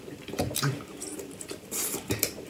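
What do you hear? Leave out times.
Close-up eating of crab legs: wet chewing and sucking with many short, sharp clicks and cracks of crab shell, coming irregularly.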